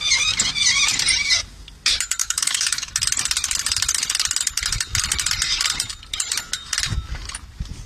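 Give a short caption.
Crank handle of a GIKPAL garden umbrella being wound.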